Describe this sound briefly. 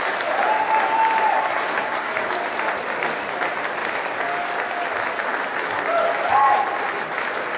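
Live audience applauding, with voices calling out over the clapping.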